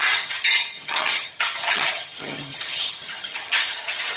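Irregular clatter and short knocks of hand tools and electrical cable being handled during an air-conditioner wiring install, loudest about the first second.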